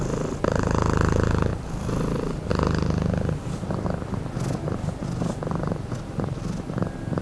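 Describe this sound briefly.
Domestic cat purring close up, the low purr swelling and easing in a steady rhythm with its in and out breaths.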